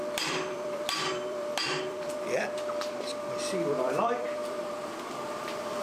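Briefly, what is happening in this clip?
Hammer blows on red-hot mild steel, driving two interlocking cleft ends together in a vise to join the bars.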